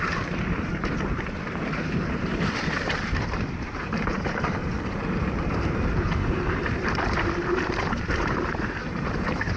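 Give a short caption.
Mountain bike riding down a dirt trail: wind rumbling on the camera's microphone and tyres rolling over dirt and stones, with frequent knocks and rattles from the bike over bumps.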